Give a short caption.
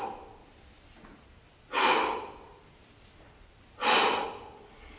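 A man breathing hard through a set of bodyweight squats.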